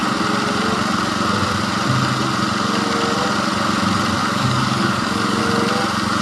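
Diesel engine of a semi-tractor running steadily while its tipper trailer is raised and dumps a load of sand, a constant engine hum under a broad rushing noise.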